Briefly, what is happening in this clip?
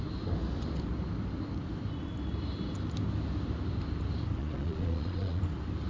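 A steady low rumble of background noise, with faint scratchy scrapes of a hand sweeping loose dry garden soil over small dead fish to bury them.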